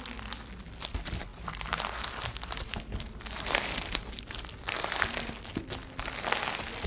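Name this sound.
slime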